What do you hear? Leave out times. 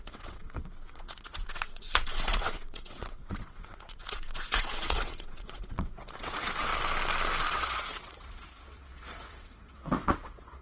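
Foil wrappers of 2019-20 Upper Deck Series 1 Hockey card packs being torn open and crinkled by hand, among rustling and flicking of cards. The rips and crackles come in a string of short bursts.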